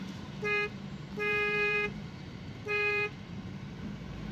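Vehicle horn sounding three times, a short toot, a longer blast and another short one, all on one steady pitch. Beneath it runs the steady low hum of a moving vehicle.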